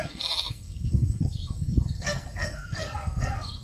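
Sheep bleating a few times, over a low rumble.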